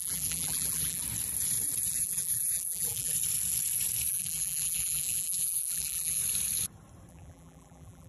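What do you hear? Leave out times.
Kitchen tap's pull-out spray head running water into a sink, a steady spray and splash while the sink is rinsed.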